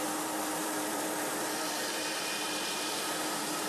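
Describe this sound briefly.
CNC router's 9 kW HSD electric spindle running steadily at a constant pitch as a V-shaped engraving bit cuts a drawing into a board, with the vacuum hold-down pump running underneath.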